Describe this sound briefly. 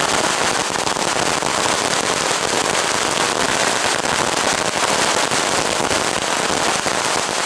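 Long strings of firecrackers going off on the road in a dense, continuous crackle of rapid bangs, with no pause.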